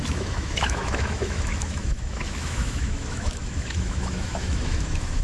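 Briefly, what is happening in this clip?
Wind buffeting the microphone as a steady low rumble, over seawater lapping and sloshing against a small boat, with scattered small knocks and splashes.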